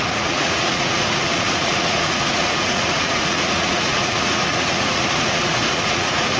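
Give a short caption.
Compressor-driven borehole drilling rig at work: a loud, steady rush of compressed air and engine noise as air blows dust up out of the hole.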